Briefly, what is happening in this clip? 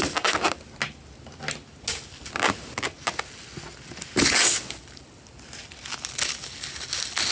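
A rubber balloon cut open with scissors and its fillings of confetti sprinkles and tiny beads poured and sprinkled onto a dish of foamy slime. The balloon rubber and scattering bits make crinkling, rustling sounds that come in irregular bursts with short quiet gaps.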